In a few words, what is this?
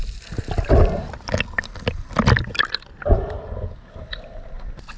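water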